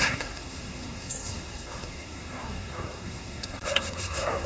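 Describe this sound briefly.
Metal garden trowel working potting soil in a plastic pot.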